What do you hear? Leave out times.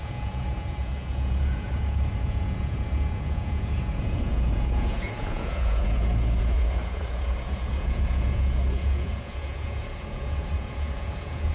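Buses and a lorry at a roadside bus stop: heavy diesel engines rumbling, with falling whines as vehicles slow, and a double-decker bus standing with its engine running.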